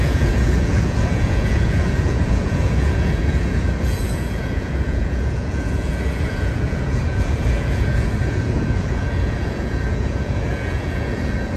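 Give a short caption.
Long freight train of covered hopper cars rolling past: a steady loud rumble and rattle of wheels and cars, with a faint steady high tone over it.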